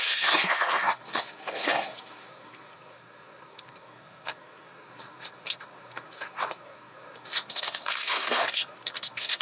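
Wrapped hockey card packs being handled and torn open, their wrappers crinkling and tearing in loud bursts about a second long at the start and again in the last few seconds, with a few small clicks and rustles in the quieter stretch between.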